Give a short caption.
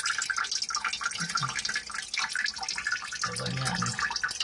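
Water trickling and splashing steadily in a small glass aquarium, a dense patter of fine drips and bubbles.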